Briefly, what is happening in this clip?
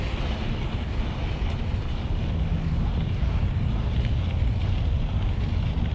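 Steady wind noise buffeting the microphone of a camera on a moving bicycle, a continuous low rumble.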